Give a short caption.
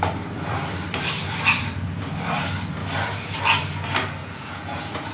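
A wooden spatula stirs and scrapes thick whole-wheat flour roasting in ghee in a nonstick kadhai, over a steady low hum. Short high-pitched sounds come and go throughout.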